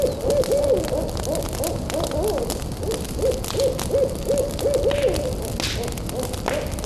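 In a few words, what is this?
owl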